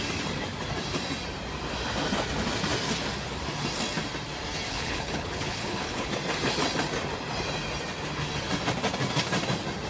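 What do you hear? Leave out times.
Union Pacific freight train.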